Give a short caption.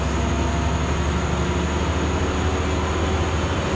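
Scania L94IB city bus heard from inside the passenger cabin while driving: its diesel engine runs steadily under tyre and road noise.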